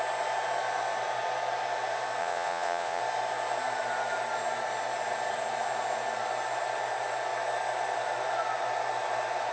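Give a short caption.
Shark HD4 CNC router's 2 horsepower water-cooled spindle spinning at high speed on its variable frequency drive: a steady whine with an airy hiss.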